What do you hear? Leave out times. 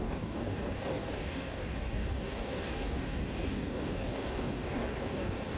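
Mixed freight train of boxcars, tank cars and autoracks passing close by, its wheels running steadily and loudly over the rails.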